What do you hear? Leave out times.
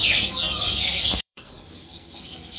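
Young chicks peeping: a continuous stream of short, high, downward-sliding cheeps from many birds.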